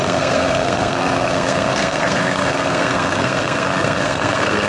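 Engine of a Hirobo JetRanger radio-controlled model helicopter running steadily while the helicopter sits on the ground with its main rotor turning slowly.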